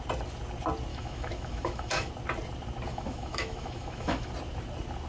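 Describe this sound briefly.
Wooden spoon stirring mushrooms in gravy in a frying pan, scraping and clicking against the pan now and then, over a steady bubbling of food cooking on the stove.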